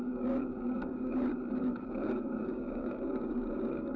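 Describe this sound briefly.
Steady rushing noise of a bicycle ride: wind and road noise on the camera.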